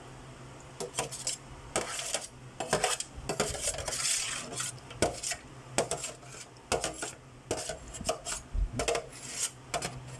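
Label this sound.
spoon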